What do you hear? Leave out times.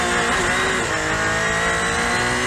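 Supercharged V6 engine of a Revolution SC500 race car heard onboard at racing speed.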